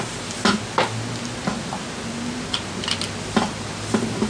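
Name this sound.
curling iron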